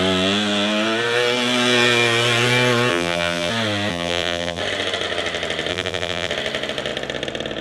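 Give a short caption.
Small two-stroke motorcycle engine running and revving, its pitch sweeping up and falling back several times.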